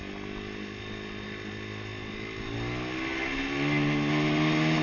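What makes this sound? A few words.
motorcycle engine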